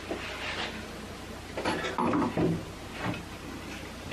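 Flatbed table attachment for a Techsew 2750 cylinder arm sewing machine scraping and knocking against the machine as it is fitted into place, with one sharp knock about two seconds in and a lighter one near the end.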